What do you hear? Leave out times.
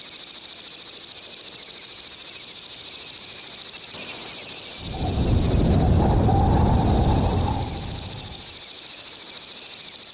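An atmospheric soundtrack under title cards: a steady high hiss throughout.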